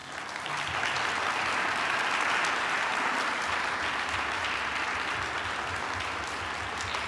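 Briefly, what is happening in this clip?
Audience applauding.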